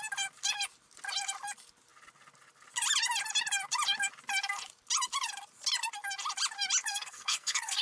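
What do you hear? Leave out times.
Uni-ball Signo white gel pen squeaking against acrylic-painted paper as it draws small circles.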